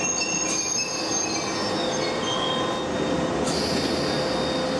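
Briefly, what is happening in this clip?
London Underground D stock train moving along the station track, its wheels squealing in high, thin tones on the rails. Later its motor whine rises steadily in pitch as it picks up speed, with the echo of the underground platform around it.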